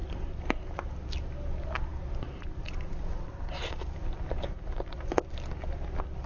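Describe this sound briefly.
Close-miked eating sounds: chewing with wet mouth clicks, and a metal spoon scraping and tapping in a plastic dessert cup of tiramisu, over a steady low hum.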